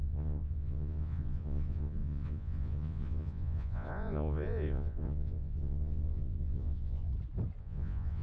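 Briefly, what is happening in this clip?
Wind buffeting an outdoor camera microphone: a heavy low rumble that swells and dips throughout.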